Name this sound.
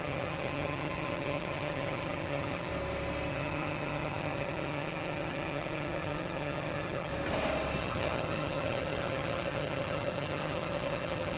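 truck crane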